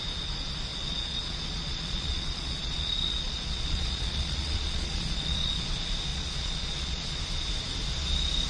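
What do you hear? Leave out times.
Wind blowing at night as a low, uneven rumble, with a steady high trill of insects over it.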